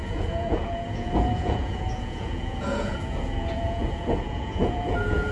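Abukuma Express AB900 series electric train running, heard from inside the car: a steady low rumble of wheels on rail with irregular clacks over rail joints, and a faint whine from the Mitsubishi IGBT VVVF traction inverter and motors that slowly rises in pitch. A few more steady tones join near the end.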